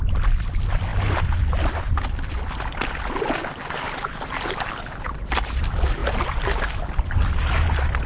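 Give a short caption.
Shallow muddy water splashing in irregular strokes as a person wades through it, with wind rumbling on the microphone.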